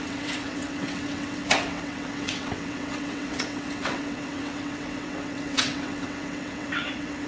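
Scattered sharp clicks and taps, a few seconds apart, over a steady low hum; the strongest come at the very start, about one and a half seconds in and about five and a half seconds in.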